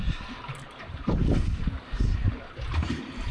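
Wind buffeting the microphone in irregular gusts, with water splashing against the hull of a small boat.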